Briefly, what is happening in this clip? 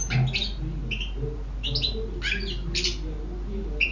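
European goldfinch singing.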